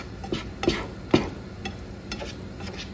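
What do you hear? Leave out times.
A slotted spatula stirring and scraping ground beef and diced tomatoes in a skillet, with scattered taps against the pan, over the faint sizzle of the taco meat simmering.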